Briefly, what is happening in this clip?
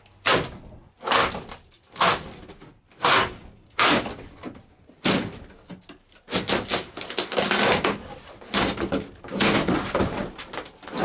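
Interior wall paneling of a truck camper being pulled and pried off the wall.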